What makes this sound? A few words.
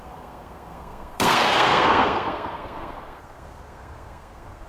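rifle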